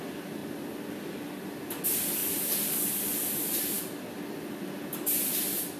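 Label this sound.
spray gun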